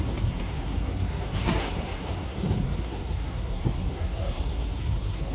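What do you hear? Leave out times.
Steady hiss of rain and tyres on a wet road, heard from inside a moving car over the low rumble of the car.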